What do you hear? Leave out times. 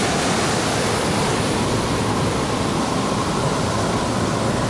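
Ocean surf breaking and washing up a sandy beach: a steady, continuous rush of waves.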